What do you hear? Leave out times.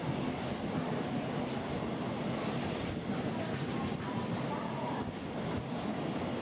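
A container freight train hauled by an EH500 electric locomotive passing through at steady speed: a loud, continuous running noise of the wagons on the rails, with scattered knocks.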